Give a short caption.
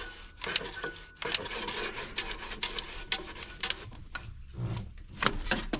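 Exhaust stack of a Massey Ferguson 6480 tractor being wiggled and worked loose by hand, a rapid run of metal knocks, clanks and scraping as the pipe shifts in its joint.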